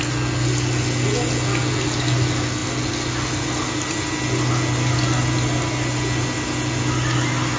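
Small 12 V DC water pump running steadily with a low hum, while its jet of water sprays from a clear tube and splashes.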